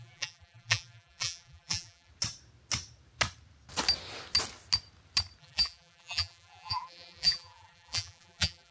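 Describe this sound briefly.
Hammer striking a metal tent stake, driving it into the ground.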